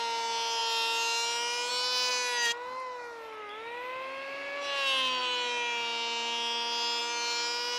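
Corded electric hand planer running: a steady high motor whine with cutter hiss. Its pitch dips briefly about two and a half seconds in and again near the end as it works along the board.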